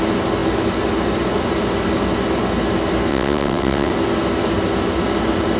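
Window air conditioner running steadily under load, a constant fan rush with a low steady hum.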